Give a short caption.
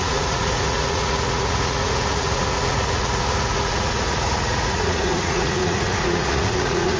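Tractor diesel engine running steadily, powering the hydraulics that tip a loaded trailer.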